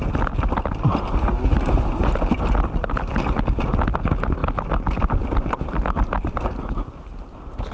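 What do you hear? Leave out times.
Kona Stinky full-suspension mountain bike clattering and rattling over roots and dirt on a fast descent, with tyre noise and wind buffeting the camera microphone.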